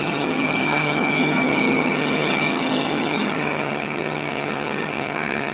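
Freight train of oil tank wagons rolling past on the rails, a steady rumble and rattle with a thin wheel squeal now and then, fading slightly as the end of the train moves off.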